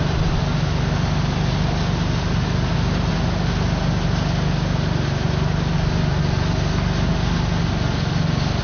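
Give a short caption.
Forklift engine running steadily at low speed, a constant low hum, as the forklift inches its forks forward.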